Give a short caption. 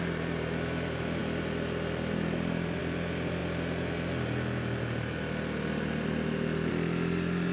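KTM RC390's single-cylinder engine through an Akrapovic slip-on exhaust, running under way and changing pitch with the throttle and gears.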